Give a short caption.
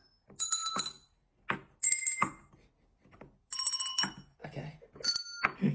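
A set of colored tuned desk bells, pressed one at a time.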